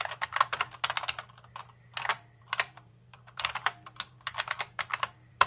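Typing on a computer keyboard: quick, irregular runs of keystroke clicks broken by short pauses, over a faint steady low hum.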